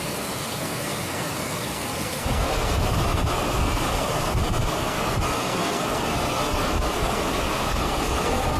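Rain falling in a steady hiss. About two seconds in it grows louder and fuller, with irregular low thumps.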